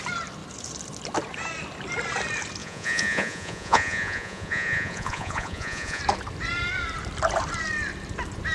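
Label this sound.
birds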